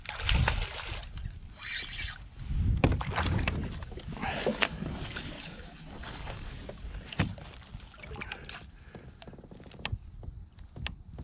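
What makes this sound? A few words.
fish splashing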